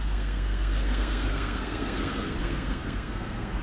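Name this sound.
vehicle engine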